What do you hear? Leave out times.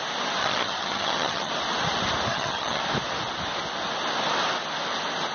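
Rain falling steadily, a dense, even hiss.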